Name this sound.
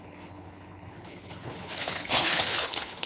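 crinkling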